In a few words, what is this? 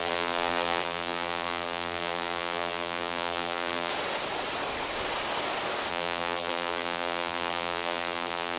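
waterfall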